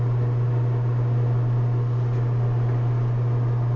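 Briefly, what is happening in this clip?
Steady low hum of a ventilation fan.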